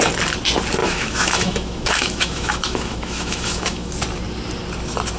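A small taped cardboard box being opened by hand and a clear plastic bag pulled out and handled: scattered crackles, clicks and rustles, busiest in the first three seconds, then sparser.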